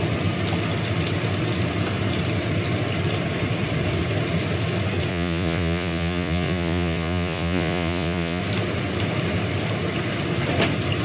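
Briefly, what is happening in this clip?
Steady whirring hum of a kitchen range hood fan, with a few sharp clinks of kitchenware.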